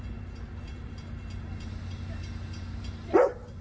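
Freight train rolling past with a steady low rumble and faint regular wheel clicks. A dog gives one short, loud bark about three and a half seconds in.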